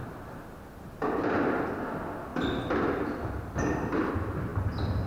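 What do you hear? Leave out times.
Squash rally in an echoing court.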